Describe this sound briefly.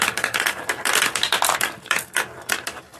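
Glass marbles rolling and clattering down the plastic spiral bowls of a marble run toy, a rapid stream of clicks and rattles. It comes in bursts.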